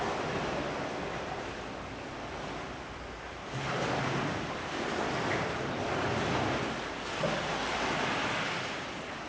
Saint-Clément-des-Baleines, France - blockhaus